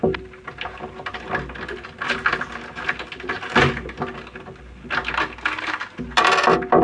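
Crinkly plastic wrapper of a small collectible packet rustling and crackling as it is torn open and handled, with the loudest crackling bursts about two-thirds of the way through.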